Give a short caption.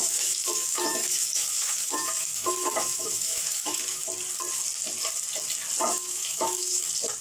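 Sliced onions sizzling in a little hot oil in a wok.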